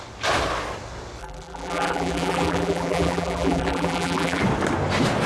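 Footsteps, then from about two seconds in a steady scraping rustle with light knocks from demolition work on old plaster and lath.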